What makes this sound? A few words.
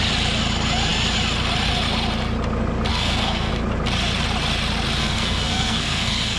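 car engine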